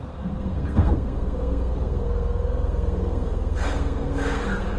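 Kobe Municipal Subway 1000-series train with Hitachi GTO-VVVF drive, heard from inside the car: a door thud about a second in, then a steady hum with a few level tones, and two short air hisses near the end.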